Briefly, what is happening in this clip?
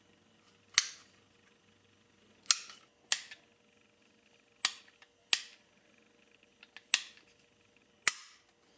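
Sig P322 .22 LR pistol being handled and dry-fired.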